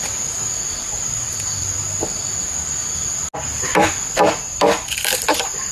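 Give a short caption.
A steel chisel is struck with a hammer, cutting a square mortise into a solid wood beam.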